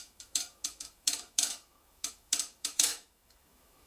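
A butcher's knife tapped in a quick, uneven drumming rhythm, about a dozen and a half sharp knocks, stopping about three seconds in.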